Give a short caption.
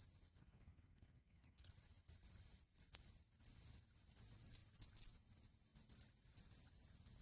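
Pine cricket (Xenogryllus marmoratus) singing its 'chin-chiro-rin' call: short, high chirps repeated in a steady run. A few sharp clicks come through now and then.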